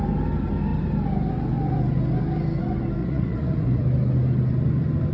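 Steady low hum of an idling vehicle engine, with a fainter tone slowly wavering up and down above it.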